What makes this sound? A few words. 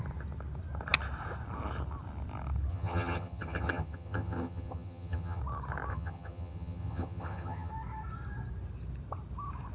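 bird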